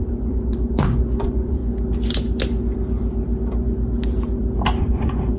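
Spring-loaded solder sucker (desoldering pump) firing with a sharp snap about half a second in, drawing molten solder off a through-hole circuit-board joint. Several lighter clicks follow as the pump is handled. A steady low hum runs underneath.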